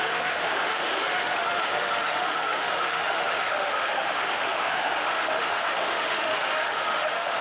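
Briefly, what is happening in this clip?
O-gauge model trains running on three-rail track: a steady rolling rumble of metal wheels with fine clicking over the rail joints.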